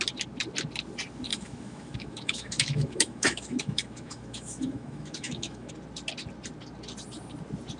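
Typing on a computer keyboard: quick, irregular keystroke clicks, faint overall and busiest about two and a half to three and a half seconds in.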